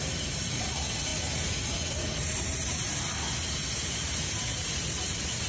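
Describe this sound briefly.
Electric arc welding.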